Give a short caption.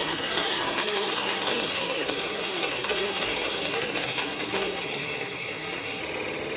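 Wood turning on a lathe.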